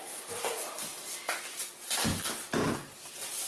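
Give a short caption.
Tissue paper rustling and crumpling as it is pulled out of a doll's boots and handled.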